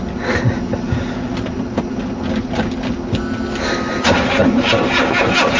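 Car starter cranking the engine, a fast even chugging of about five beats a second that begins about four seconds in, after a few quiet clicks and a brief tone. The engine's crankcase holds used deep-fryer oil instead of motor oil.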